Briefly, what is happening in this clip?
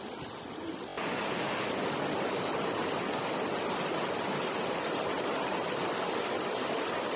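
Rushing water of a shallow rocky stream tumbling over stones.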